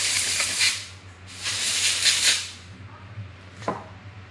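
Two short hissing bursts from a handheld aerosol spray can, each about a second long with a half-second pause between. A small tap follows about four seconds in.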